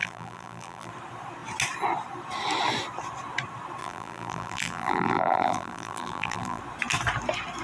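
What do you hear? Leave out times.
Scattered small metallic clicks and taps, with a few short scrapes, from handling a clock's mainspring barrel and its arbor with pliers and a pointed tool.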